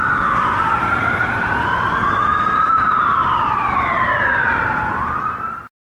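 Sirens wailing: several tones slowly rising and falling and overlapping each other, cutting off suddenly near the end.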